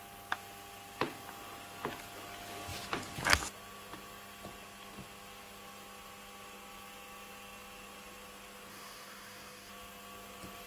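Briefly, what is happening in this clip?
Steady electrical hum from a powered-up Rock-Ola jukebox.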